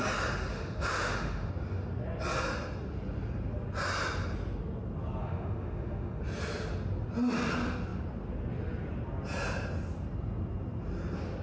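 A person breathing hard in ragged gasps after a bout of stage fighting, about one breath a second at first and then more spaced out, with one sharper, louder gasp about seven seconds in; the breaths grow fainter near the end.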